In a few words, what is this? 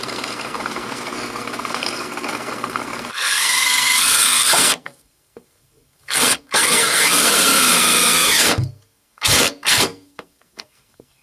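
drill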